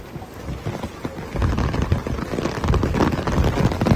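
Torrential rain, with heavy drops hitting the umbrella overhead as a dense crackle of small taps over the hiss of rain on the road. It gets louder about one and a half seconds in.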